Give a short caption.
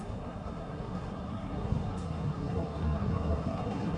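Tram door-closing warning.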